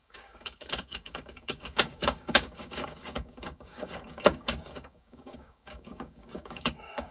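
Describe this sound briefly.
Irregular plastic clicks, taps and rattles as a black plastic socket backing frame is pushed, turned and fitted over electrical socket modules against a metal panel.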